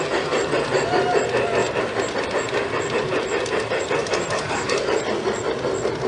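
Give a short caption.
G-scale model steam locomotive chuffing in a quick, steady rhythm as it pulls a short freight train, its wheels running on the track.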